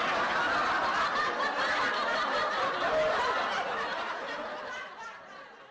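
Laughter, fading out over the last few seconds.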